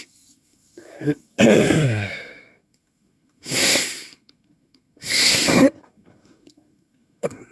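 A man coughing: several short breathy bursts, the second with a falling voiced tone.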